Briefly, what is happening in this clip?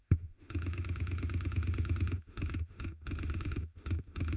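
Airsoft electric rifle (AEG) firing on full auto: a rapid buzzing rattle of the motor and gearbox cycling shot after shot.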